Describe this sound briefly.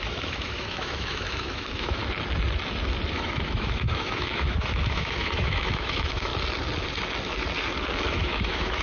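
Bicycle tyres rolling on a gravel path.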